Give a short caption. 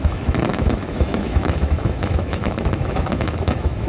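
Aerial fireworks display: shells bursting in many sharp bangs and crackles in quick, irregular succession over a steady low rumble.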